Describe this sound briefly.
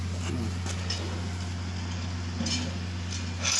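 Manual caulking gun being worked along a steel louvre frame.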